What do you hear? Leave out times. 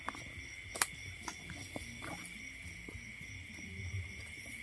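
Night insects trilling in one steady high-pitched chorus, with scattered small clicks and rustles over a low rumble.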